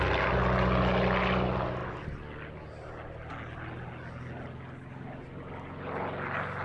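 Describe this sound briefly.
Vintage racing aeroplanes, the de Havilland DH.88 Comet and the Percival Mew Gull, making low passes with their propeller piston engines. The engine note is loud and drops in pitch as the first pass goes by.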